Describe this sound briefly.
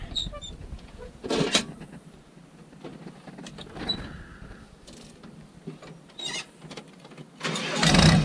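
A few clicks and knocks.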